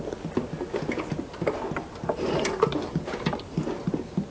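Motor oil glugging out of a plastic jug into a metal funnel: a faint, irregular run of gurgles and small pops as air bubbles back into the jug.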